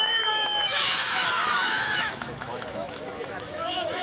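A referee's whistle sounding one steady high note for about a second, then spectators cheering and shouting together before the voices fall away to chatter.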